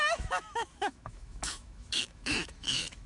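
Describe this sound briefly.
A person's voice making non-word sounds.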